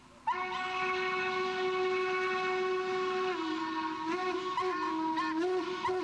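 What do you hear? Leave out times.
Norfolk & Western 1218, a 2-6-6-4 articulated steam locomotive, blows its steam whistle: a brief toot.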